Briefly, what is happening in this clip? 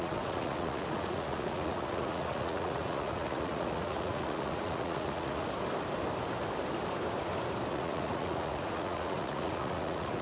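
Deep Creek's water falling through rocks in a small cascade into a pool: a steady rushing with no let-up.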